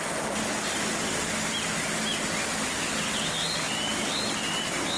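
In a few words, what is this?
bird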